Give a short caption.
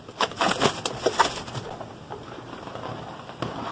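Plastic shrink-wrap being torn and pulled off a paperback book.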